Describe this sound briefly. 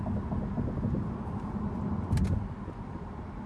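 In-cabin sound of a 2018 Kia Stinger GT2's twin-turbo 3.3-litre V6 running at highway speed under steady road and tyre noise.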